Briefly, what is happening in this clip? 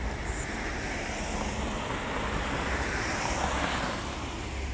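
Outdoor street traffic noise.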